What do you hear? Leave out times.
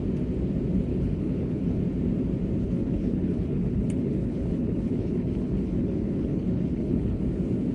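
Aircraft cabin noise in flight: a loud, steady low rumble of engines and airflow heard from inside the passenger cabin, with a faint steady hum above it.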